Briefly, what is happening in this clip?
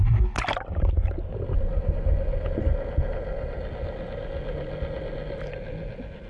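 Splash as the microphone plunges into the sea.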